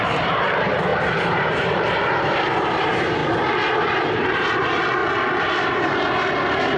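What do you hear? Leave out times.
Dassault Rafale fighter's twin Snecma M88 turbofan jet engines, loud and continuous, the tone sweeping slowly up and down as the jet moves through the sky.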